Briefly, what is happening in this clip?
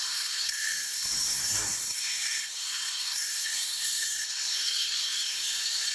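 Makita DGA504Z cordless angle grinder with a Makita grinding disc, grinding the cut edge of a steel strip. It makes a steady, gritty, high grinding noise over the motor's whine, with light pressure on the disc.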